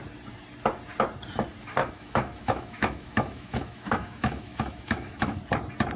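Wooden spatula stirring food in a stainless steel pan, knocking and scraping against the pan about three times a second.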